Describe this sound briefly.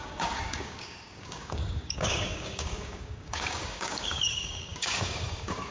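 Badminton doubles rally.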